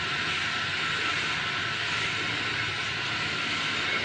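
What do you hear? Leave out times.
A steady, even hiss that holds unchanged throughout.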